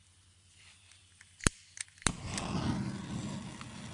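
Oxyturbo Turboset 110 bench gas torch being lit: a few sharp clicks, then a little over two seconds in the flame catches with a pop and burns with a steady hiss.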